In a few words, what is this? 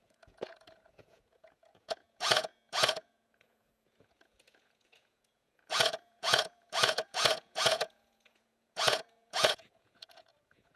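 airsoft gun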